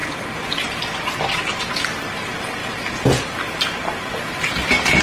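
Mouth and hand sounds of people eating fried chicken wings: scattered wet smacks and small clicks, with one sharp thump about two and a half seconds in and a burst of smacks near the end.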